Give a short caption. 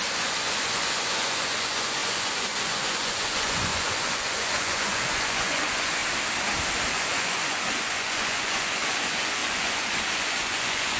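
Waterfall cascading over rocks: a steady, even rush of falling water.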